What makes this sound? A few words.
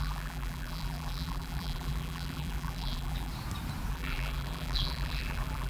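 bird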